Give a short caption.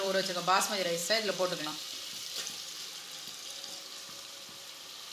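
Metal ladle knocking and scraping against the inside of a pressure cooker while stirring prawn masala, over a faint steady sizzle of the masala frying.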